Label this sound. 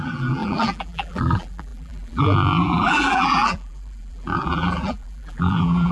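pig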